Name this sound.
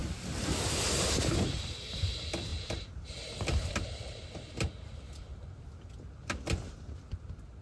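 rustling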